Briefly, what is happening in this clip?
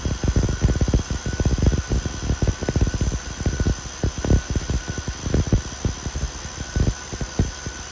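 Electric drill with a core bit boring a large hole through a wall: a steady high-pitched whine over a dense, rapid rattle of the bit cutting. It starts abruptly and runs without a break.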